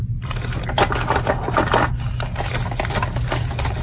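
Metal costume jewelry clicking and clinking in quick, irregular taps as a hand rummages through a pile, with plastic zip bags rustling.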